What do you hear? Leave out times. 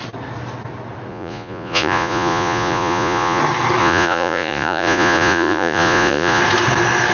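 KitchenAid tilt-head stand mixer motor running steadily while its beater mixes food colouring into a bowl of cream cheese buttercream.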